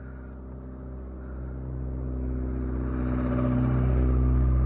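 A car overtaking from behind: its engine hum grows steadily louder and is loudest near the end as it passes.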